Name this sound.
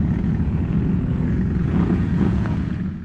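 ATV engine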